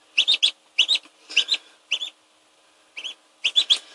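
Newly hatched duckling peeping faintly: short high peeps, mostly in quick groups of two or three, with a pause of about a second after the middle.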